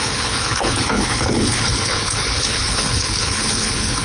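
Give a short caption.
Oil sizzling steadily around battered chicken skewers frying in a pan, slowly dying down, with a few light knocks of a spatula against the pan as the pieces are lifted out.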